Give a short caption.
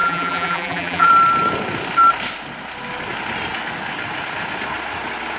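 2005 Peterbilt 320 front-loader garbage truck with an Amrep body.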